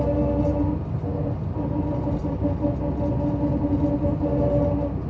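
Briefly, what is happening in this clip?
MAN SL202 CNG city bus under way, its engine and drivetrain giving a steady droning tone.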